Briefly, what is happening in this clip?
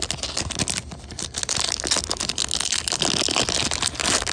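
Foil wrapper of an O-Pee-Chee Platinum hockey card pack being crinkled and torn open by hand.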